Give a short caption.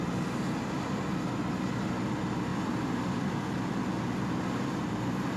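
JCB 3DX backhoe loader's diesel engine running steadily under load while the backhoe arm digs and lifts soil.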